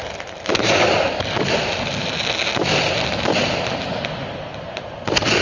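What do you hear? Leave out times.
Aerial fireworks launching and bursting.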